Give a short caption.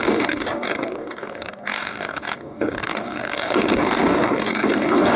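A 4WD driving along a dirt bush track, heard from a camera on its roof rack: wind buffeting the microphone over the vehicle's running noise and rattles.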